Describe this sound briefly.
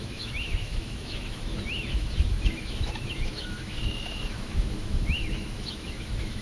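Small birds chirping and calling over a low background rumble.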